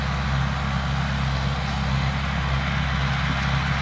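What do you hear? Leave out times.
Farm tractor running steadily while pulling a Case IH round baler that is picking up and baling hay, a constant engine drone with the baler's machinery noise.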